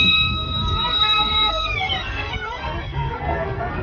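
Sports-ground siren sounding the end of play: one long steady high tone that winds down in pitch over the next two seconds from a little under two seconds in.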